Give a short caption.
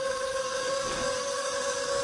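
Brushless motors and propellers of a Morphite 180 FPV quadcopter whining steadily in flight over a hiss, heard through the camera mounted on the quad.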